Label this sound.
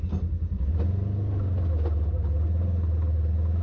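vehicle engine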